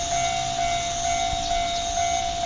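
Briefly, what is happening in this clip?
Japanese railway level-crossing warning bell ringing steadily in a regular repeating pattern.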